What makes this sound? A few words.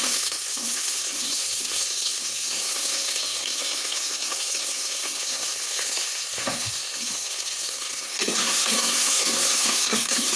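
frying oil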